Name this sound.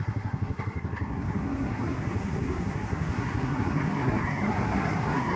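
tractor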